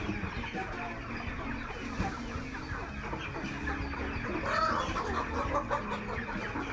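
A flock of young white broiler chickens cheeping and clucking together, a dense, continuous chatter that swells briefly about four and a half seconds in.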